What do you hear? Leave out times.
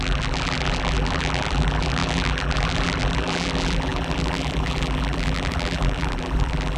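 Skógafoss waterfall's steady rush of falling water at close range, a dense even noise heaviest in the deep low end, with wind and spray buffeting the microphone.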